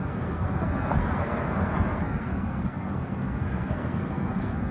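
Steady low engine rumble with a constant hum.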